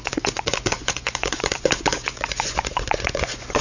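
Fingernails tapping on a book's textured paper cover close to the microphone: quick, irregular taps, several a second.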